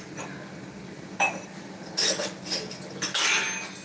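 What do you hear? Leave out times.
Steel kitchen pots and utensils clanking as they are handled and set down on a counter: about five sharp clinks and clangs.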